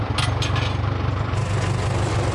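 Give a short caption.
Case backhoe loader's diesel engine running at a steady speed, with a few brief clanks from the machine and the timbers.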